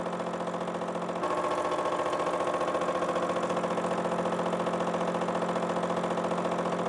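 Vertical milling machine taking a facing cut across a rusty steel bar with a spinning face-mill cutter: a steady motor and spindle drone with a fast, even pulse, becoming a little louder and brighter about a second in.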